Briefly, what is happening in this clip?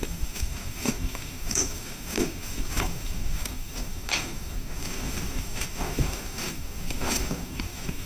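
Butter slime made with Daiso soft clay being poked, kneaded and stretched by hand, giving many short sticky clicks and pops at an uneven pace with soft squishing between them.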